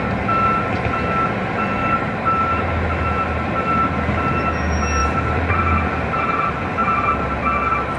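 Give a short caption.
Truck reversing alarm sounding a steady series of evenly spaced beeps while the truck backs up, over the low running of its engine.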